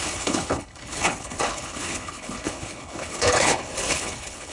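Plastic wrapping crinkling and rustling as the wrapped aluminium pizza peel and its bagged wooden handle are handled and unwrapped, with a louder clatter about three and a half seconds in.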